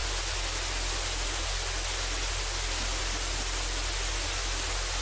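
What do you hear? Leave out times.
Loud, steady static hiss with a low hum underneath, the noise of the livecam's audio feed; no distinct sound from the dog stands out.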